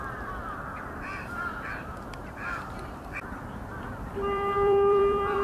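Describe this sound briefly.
Birds calling and chirping over a steady low outdoor hum.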